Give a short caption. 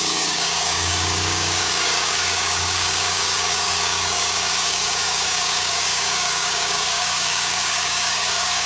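Engine-driven circular-blade swing sawmill, a homemade copy of a Lucas Mill, running with its blade cutting lengthwise through a log: the engine's steady drone under the loud hiss of the blade in wood.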